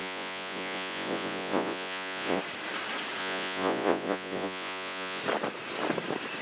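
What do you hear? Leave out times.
Freight cars of a passing train rolling by: covered hoppers, a centerbeam lumber car and tank cars.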